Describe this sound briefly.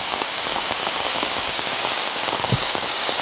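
Heavy rain falling steadily, a dense crackle of drops striking leaves and surfaces.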